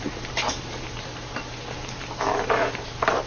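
Wooden spoons stirring and scooping in a large pan of simmering rice-cake soup, with a few soft scrapes and knocks near the end over a steady low hum.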